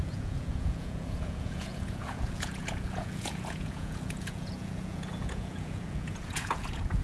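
Single-cylinder Kubota diesel engine of a walk-behind hand tractor running steadily at low speed, with a few sharp clicks and knocks near the end.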